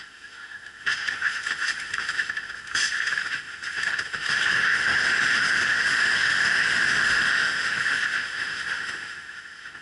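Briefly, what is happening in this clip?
An old wooden frame building collapsing. A few scattered creaks and cracks come first.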